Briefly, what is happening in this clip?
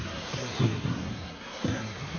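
Several 1/10 scale 2WD electric off-road RC buggies racing: motors whining in short rising sweeps as they accelerate, over tyre and drivetrain noise.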